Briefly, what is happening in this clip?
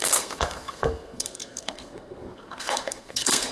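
Packaging of a box of 2016-17 Upper Deck Ice hockey cards being torn open and crinkled. It comes as a series of sharp rips and crackles in several bursts with short pauses.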